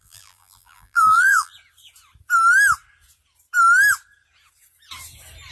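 Three identical loud whistled calls, each about half a second long, rising and then dropping sharply, spaced about 1.3 seconds apart. Near the end, faint bird chirps start over a low hum.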